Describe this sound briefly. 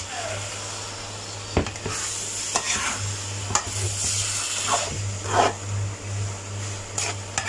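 Rice noodles sizzling in a nonstick wok as they are tossed and stirred with a spatula, with irregular scrapes and knocks of the spatula against the pan. A steady low hum sits underneath.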